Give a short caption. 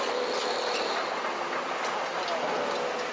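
Komatsu PC210LC crawler excavator running at work.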